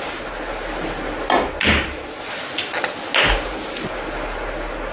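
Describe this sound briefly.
Snooker balls clicking: the cue tip striking the cue ball and balls knocking together, a series of sharp clicks with short ringing tails, some in quick pairs.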